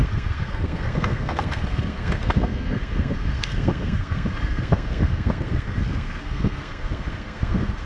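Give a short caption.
Wind buffeting the microphone during a ride on a folding e-bike, a continuous rumble that surges and dips unevenly.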